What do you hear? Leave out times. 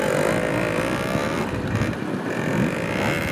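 Small trials motorcycle running as it climbs over rocks, its pitch rising and falling with the throttle.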